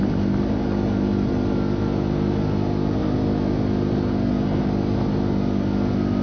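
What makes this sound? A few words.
UTV engine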